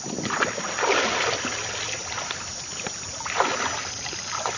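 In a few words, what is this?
wading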